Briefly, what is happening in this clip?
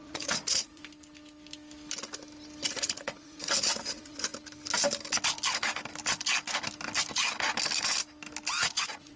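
Tools and parts being handled on a wooden workbench: scattered knocks, clicks and scrapes.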